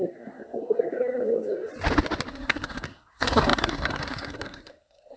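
A flock of domestic pigeons cooing in a loft. About one and a half seconds in come two loud bursts of rustling noise, each over a second long, drowning the cooing before it returns quietly near the end.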